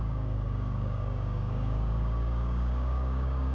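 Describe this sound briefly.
Airboat engine and propeller running under way, loud and steady, with its pitch shifting a few times as the throttle changes.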